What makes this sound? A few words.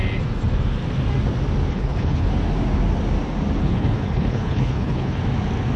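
wind noise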